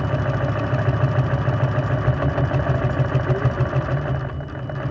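Heavy-duty Pfaff triple-feed sewing machine running steadily as it stitches through heavy fabric, winding down near the end.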